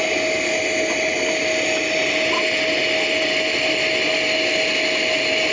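Lift-TIG welding arc on stainless steel at about 95 amps, run from a Tenya NB-200 inverter welder: a steady, even hiss with a thin steady whine under it.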